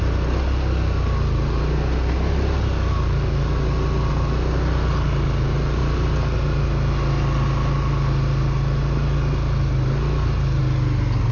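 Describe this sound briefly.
Polaris Sportsman ATV engine running steadily under way, its pitch shifting slightly with the throttle, with a few sharp knocks along the way.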